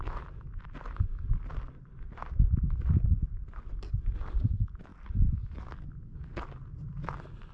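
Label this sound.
footsteps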